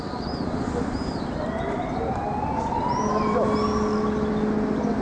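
A siren-like wail rising slowly in pitch over steady outdoor background noise, with short high chirps above it. A steady low hum joins about two-thirds of the way in.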